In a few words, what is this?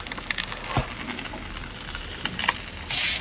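paper rustling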